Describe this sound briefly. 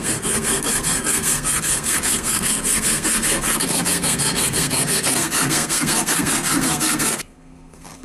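Hand file rasping over the wooden handle scales of a full-tang karambit in quick, even back-and-forth strokes, shaping the wood flush with the steel.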